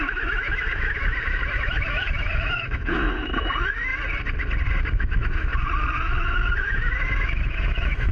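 Traxxas Rustler RC truck's electric motor and gears whining as it drives, the pitch wavering up and down with the throttle, dipping and climbing again about three seconds in, over the rumble of its tyres on grass and pavement.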